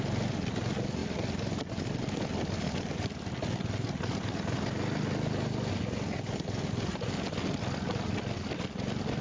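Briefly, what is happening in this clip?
Go-kart's Tecumseh HM100 10 hp single-cylinder four-stroke engine running under load through a homemade pipe muffler.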